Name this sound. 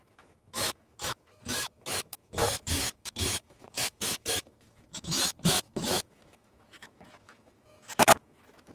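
bathtub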